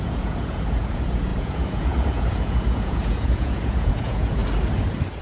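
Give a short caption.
Low, uneven rumble of wind buffeting the microphone.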